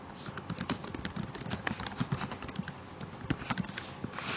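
Computer keyboard being typed on, a faint, irregular run of key clicks as a command ("unexamine") is entered into the chess-server client, with a short soft hiss near the end.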